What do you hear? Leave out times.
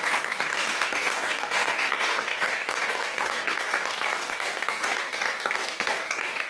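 Applause after a sung aria: a couple of first claps.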